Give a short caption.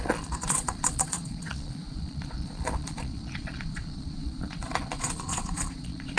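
A calico cat chewing and crunching food from a stainless-steel bowl, in irregular crisp crunches.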